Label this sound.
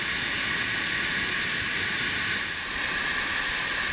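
waterfall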